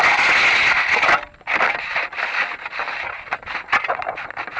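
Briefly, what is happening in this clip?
Handling noise right at an onboard camera on a model rocket as it is held and set onto its launch pad.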